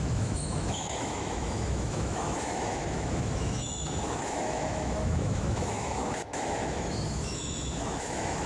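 A steady loud rushing noise, with short high squeaks of court shoes on the wooden squash floor about half a second in, near the middle and about seven and a half seconds in.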